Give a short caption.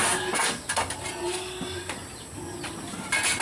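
Scattered sharp knocks and taps of wood-frame carpentry work.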